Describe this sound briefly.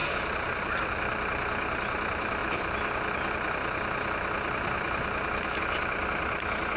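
Steady engine hum, as of a vehicle idling.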